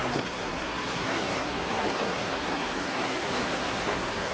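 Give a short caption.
Surf and breaking waves washing steadily, with gusty wind on the microphone.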